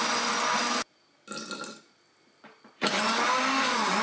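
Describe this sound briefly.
A countertop blender runs in four bursts with short stops between, grinding soaked cashews with water into a smooth cream. In the last and longest run.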